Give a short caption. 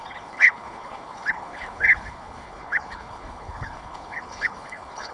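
European bee-eater calls.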